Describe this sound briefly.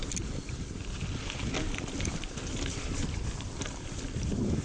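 Wind buffeting the microphone over the rumble of a single-speed Specialized Crave SL mountain bike's tyres on a dirt trail, ridden at speed. Frequent sharp clicks and rattles come from the bike as it goes over bumps.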